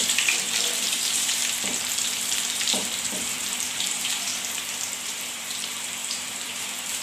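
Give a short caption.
Chicken nuggets deep-frying in hot oil in a pan.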